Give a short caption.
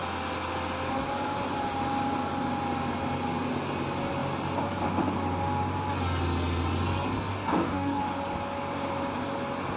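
Tracked hydraulic excavator's diesel engine running, its pitch drifting up and down as the arm and bucket work.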